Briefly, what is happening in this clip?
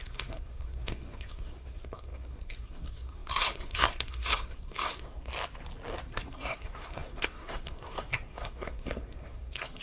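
Close-miked chewing and crunching of salt-and-chili grilled shrimp: irregular crisp crackles and wet mouth sounds, with a low steady hum underneath.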